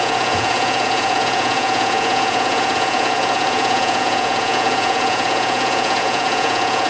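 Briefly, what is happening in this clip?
Film projector running: a steady mechanical whir and clatter from the motor and film-advance mechanism.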